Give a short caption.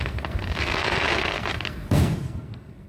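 Fireworks going off.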